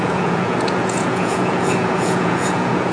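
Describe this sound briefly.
Pencil point scratching across drawing paper in quick, even back-and-forth hatching strokes as a circle is shaded, with a couple of short pauses. A steady low hum runs underneath.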